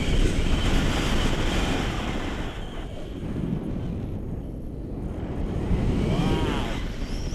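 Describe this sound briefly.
Rushing wind buffeting the microphone of a tandem paraglider in flight.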